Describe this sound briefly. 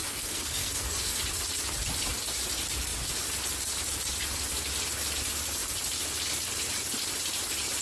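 Steady rain falling on a wet wooden deck and patio, a continuous hiss dotted with the ticks of individual drops.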